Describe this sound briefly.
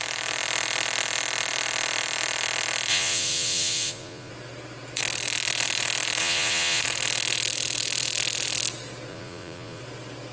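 AC TIG welding arc on an aluminium tank, a steady buzz.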